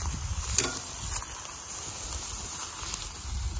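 Chorizo, fajita meat and vegetables sizzling on a grill: a steady high hiss, with a couple of light clicks about half a second in.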